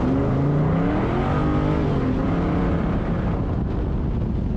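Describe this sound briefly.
Ford SN95 Mustang's engine on an autocross run, heard from inside the car, revving up hard and dropping back again and again as the car accelerates, lifts and brakes through the course.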